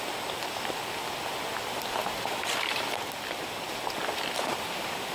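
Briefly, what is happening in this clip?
Tree-climbing gear in use: irregular knocks, clinks and scrapes as a climbing stick, rope and boots work against the tree trunk.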